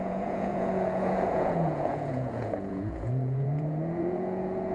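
Off-road 4x4 engine revving under load in mud, its pitch sagging about two seconds in and climbing again after about three seconds.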